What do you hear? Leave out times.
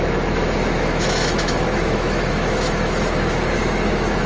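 Engine of a 1981-built GDR-era motor ferry running steadily under way, with a continuous drone and the rush of water and wind.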